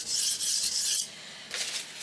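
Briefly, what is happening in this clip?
Steel knife blade scrubbed back and forth on a 600 grit diamond sharpening plate: a fast run of rasping strokes, grinding one side of the edge to raise a burr.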